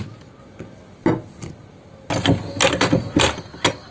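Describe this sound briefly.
Handling clicks and knocks as toothpaste tubes and a hand-crank meat grinder are moved about on a table and ceramic plate.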